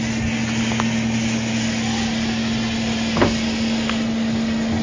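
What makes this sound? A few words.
drone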